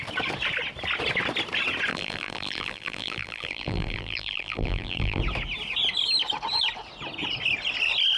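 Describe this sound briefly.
A crowd of young meat-bird chicks peeping continuously, many shrill high chirps overlapping, as they are caught and loaded into plastic poultry crates.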